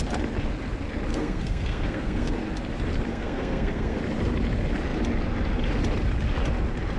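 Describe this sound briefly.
Wind buffeting the bike-mounted camera's microphone over tyres running on gravel and dirt trail, with scattered rattles and knocks from the mountain bike over rough ground.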